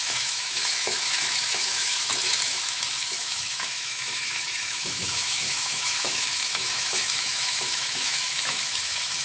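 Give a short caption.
Chopped onions sizzling in hot oil in a metal kadai, lightly frying while a flat spatula stirs them, scraping and knocking against the pan now and then.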